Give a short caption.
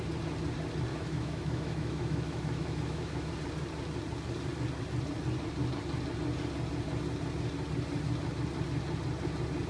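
A homemade magnet-coupled crankshaft engine running, turned by a small electric motor through magnets rather than a belt or gears.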